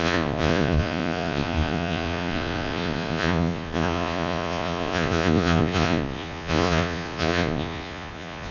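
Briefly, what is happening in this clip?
Large timber log being rolled over on a sawmill carriage: irregular heavy wooden and metal knocks and clunks over a steady machinery hum.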